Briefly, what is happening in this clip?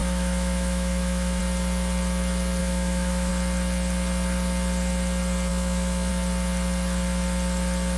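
Steady electrical mains hum: a low tone with a buzz of higher overtones that never changes. No crowd or ring sounds come through.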